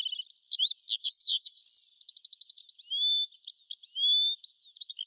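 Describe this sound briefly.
A songbird singing a varied run of chirps, quick trills and rising whistles, with no low end to the sound, so it comes across thin.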